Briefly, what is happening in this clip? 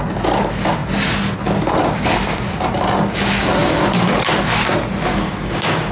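Scissors snipping through a paper pattern sheet, with the paper rustling as it is unfolded and handled.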